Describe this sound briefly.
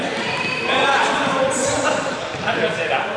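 Many players' voices chattering and calling out across a large, echoing sports hall.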